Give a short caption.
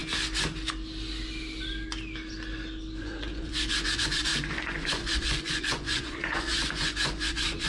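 A chain-cleaning brush scrubbing back and forth along a motorcycle drive chain wet with chain cleaner, in rapid, even strokes.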